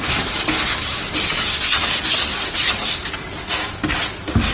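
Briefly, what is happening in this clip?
Small hand brush scrubbing over the weathered wooden back of a bench in quick, irregular scratchy strokes.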